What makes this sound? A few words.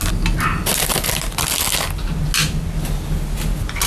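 plastic bag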